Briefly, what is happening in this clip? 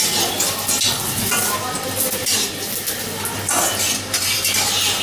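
Battered chicken pieces frying in hot oil in a wok.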